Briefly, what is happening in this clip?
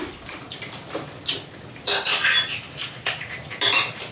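Table noises of people eating fried chicken: scattered clicks and clinks of plastic cutlery and dishes, rustling paper and napkins, and eating sounds.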